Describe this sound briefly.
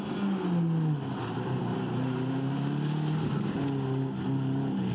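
First-generation Subaru Impreza rally car's flat-four engine revving up and falling back again and again as the car accelerates and brakes through tight turns, with tyre squeal in the corners.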